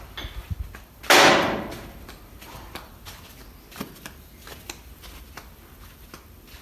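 A single loud, sharp bang about a second in that dies away over most of a second, followed by a few faint knocks and clicks.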